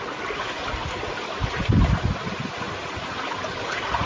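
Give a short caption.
Shallow stream trickling over rocks.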